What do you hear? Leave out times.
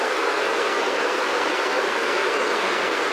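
Wide river flowing: a steady, even rush of moving water.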